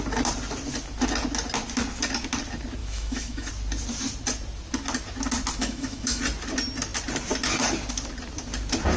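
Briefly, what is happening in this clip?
Small metal hardware clicking and tapping irregularly as a screw and nut are fitted by hand into a steel monitor mounting bracket.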